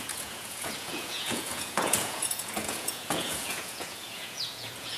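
Hooves of a palomino gelding striking and scuffing in deep arena sand under a rider as it moves and comes to a stop, with a few sharper strikes in the middle.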